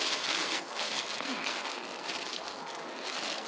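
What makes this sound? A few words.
plastic bag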